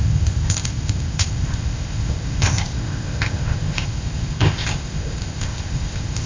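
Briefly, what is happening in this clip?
Small fine-tipped scissors cutting up pink paper flowers: a scatter of faint, short snips spread through, over a low steady hum.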